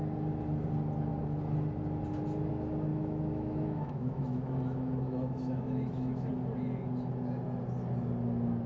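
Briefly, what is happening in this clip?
Inside a 1991 Orion I transit bus under way: the Detroit Diesel 6V92 two-stroke V6 diesel drones steadily.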